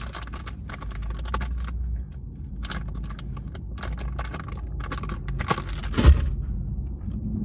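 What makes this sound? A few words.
paper wrapping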